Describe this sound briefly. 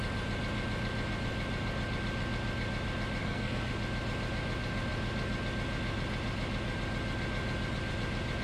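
Diesel-electric locomotive engine running steadily as the train moves, heard close up from a camera mounted on the locomotive's side, with a thin steady high whine over the deep engine rumble.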